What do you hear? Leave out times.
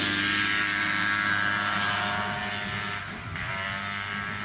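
Honda FL350 Odyssey buggy's single-cylinder four-stroke engine running hard across open ground, its pitch rising and falling with the throttle.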